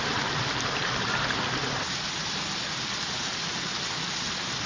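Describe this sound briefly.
Small waterfall in a rocky mountain stream: water rushing and splashing over boulders with a steady hiss. Its loudness changes abruptly several times.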